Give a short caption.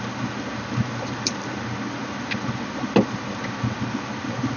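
Scattered clicks and knocks of hard plastic and metal parts being handled while fitting a Kraken G10 bracket, fan and liquid cooler to a graphics card.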